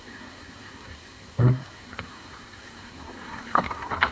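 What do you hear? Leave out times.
Kayak paddles dipping and splashing in calm water.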